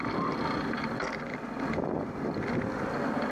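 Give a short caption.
Rolling noise from a moving bicycle.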